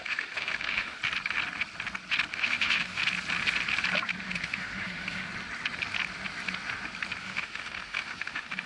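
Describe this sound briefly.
Choppy sea water washing and slapping around a wading angler, with a steady rush of waves.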